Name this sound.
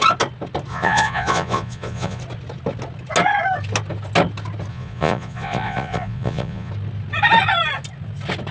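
chicken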